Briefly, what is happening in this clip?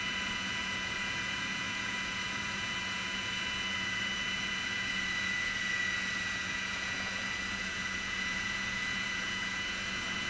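Military helicopter's turbine engines and rotor running steadily while it taxis, heard from inside the cockpit.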